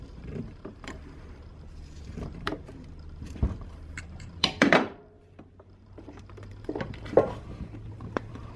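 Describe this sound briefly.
Hands working a small rubber vacuum hose and its plastic fittings loose in a Nissan S15's engine bay: scattered clicks, rubs and knocks.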